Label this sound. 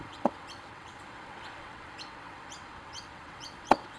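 cricket bat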